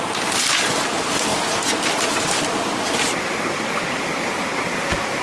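A bundle of dry firewood branches dropped on the forest floor, landing with one short loud clatter about half a second in, followed by light crackling and rustling of twigs.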